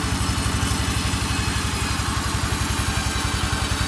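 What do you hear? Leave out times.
Vertical band sawmill running steadily.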